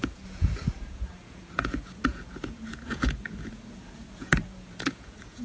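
Scattered light clicks and taps of hard plastic as PVC figures and their display bases are handled and fitted together, with a faint steady room hum beneath.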